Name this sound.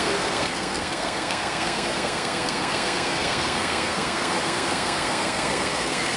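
road traffic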